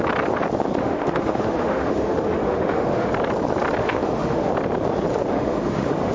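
Wind rushing over the microphone of a camera on a moving bicycle, a loud steady rumble, with a few brief rustles from the tyres rolling over fallen leaves on the pavement.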